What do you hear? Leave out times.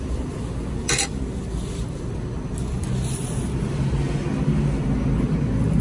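Steady low room rumble.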